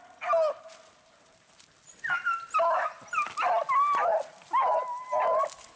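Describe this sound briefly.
A pack of beagles baying on the track of a cottontail rabbit, their many calls overlapping almost without a break.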